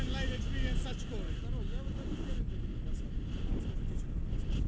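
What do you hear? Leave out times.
Wind rushing over an action camera's microphone in paraglider flight: a steady, heavy rumble of airflow with no break.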